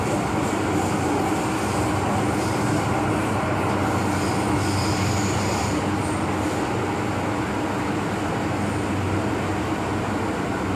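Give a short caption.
MTR M-Train subway car running through a tunnel, heard inside the carriage: a steady rumble of wheels on rail with a constant low hum from the train's running gear.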